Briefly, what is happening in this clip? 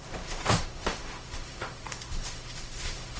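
A Bernese Mountain Dog's claws clicking and tapping on a ceramic tile floor as he shifts about.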